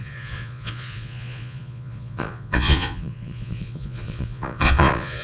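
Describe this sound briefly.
Clinks and knocks of kitchen utensils on a stainless steel skillet and the countertop.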